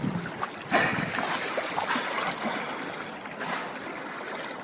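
Sea water splashing and lapping against the hull of a plastic sit-on-top kayak, with a sudden louder splash about a second in.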